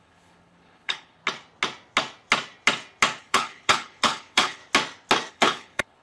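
A hammer tapping a glued wooden dowel down into a drilled hole in a knotty alder door frame: fifteen sharp, even taps at about three a second, starting a little over half a second in.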